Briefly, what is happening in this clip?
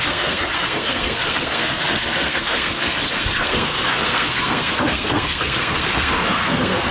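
High-velocity pet dryer blowing a strong, steady stream of air through its hose nozzle, a loud rushing hiss whose tone shifts a little as the nozzle moves over the dog's coat. The dryer is blowing loosened undercoat out of a freshly bathed Sheltie's wet double coat.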